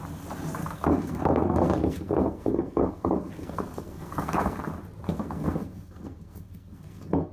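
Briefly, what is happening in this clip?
Rough geodes tipped out of a cloth jacket and set down on a concrete floor: a run of irregular heavy thunks of rock on concrete.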